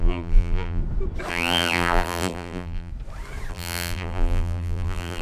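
Sailboat line being worked at the mast winch: several rising-and-falling squeaks from the rope running through the winch and blocks, with bursts of ratchet clicking.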